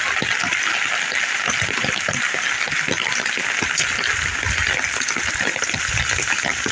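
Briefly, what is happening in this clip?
Steady rain falling, a dense patter of drops close to the microphone.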